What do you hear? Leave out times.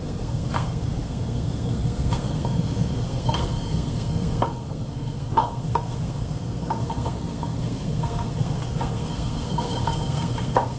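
Alkali metal reacting on water in glass beakers, fizzing and sizzling with many small crackles and pops as it gives off hydrogen, over a steady fume-hood fan hum.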